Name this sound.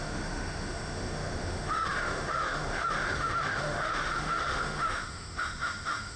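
crow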